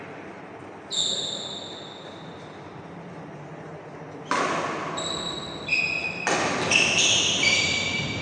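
Badminton racket strings striking a shuttlecock with sharp, pinging hits that ring on in the large hall: one about a second in, then a quick run of hits from about halfway through as a rally gets going.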